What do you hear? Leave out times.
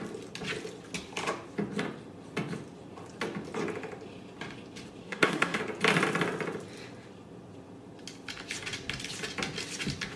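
A spring doorstop batted again and again by a puppy's paw, twanging and rattling in repeated bursts.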